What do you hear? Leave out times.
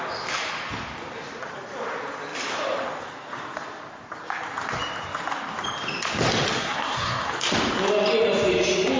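Table tennis balls clicking sharply and irregularly off bats and tabletops during rallies.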